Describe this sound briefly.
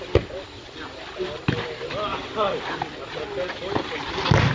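A volleyball being struck by hands during outdoor play, a few sharp slaps spread through the rally, among players' shouts and talk.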